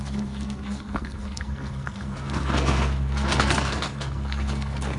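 A litter of puppies eating from one shared bowl: many small wet clicks of chewing and lapping, thickest about halfway through, over a steady low hum.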